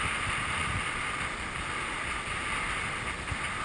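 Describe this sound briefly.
Wind rushing over the microphone of a camera riding on a moving bicycle, with a steady low rumble from the tyres on the road.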